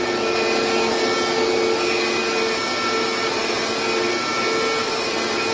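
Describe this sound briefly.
CNC router with a DeWalt router as its spindle, running and milling a carbon fiber sheet under a dust-extraction shroud. It makes a steady motor whine over a constant rushing hiss from the spindle and the suction.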